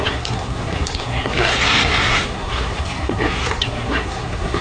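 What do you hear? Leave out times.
Close-miked chewing of a mouthful of food with the mouth closed: soft, scattered wet clicks and smacks.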